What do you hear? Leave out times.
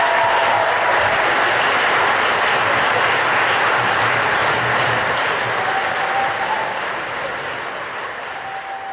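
Concert hall audience applauding, the clapping steadily fading away.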